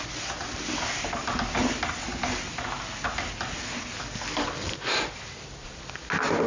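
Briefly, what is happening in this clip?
A duster wiping a whiteboard in short rubbing strokes, with handling noises.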